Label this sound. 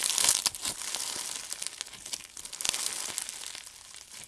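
slime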